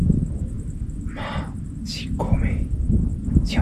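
Soft whispered speech with breathy hiss sounds, over a low rumble.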